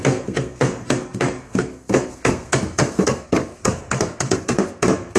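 A paint dot marker banged repeatedly onto paper on a tabletop: a rapid, even run of sharp taps, about five a second.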